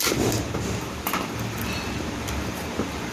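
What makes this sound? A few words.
mold handling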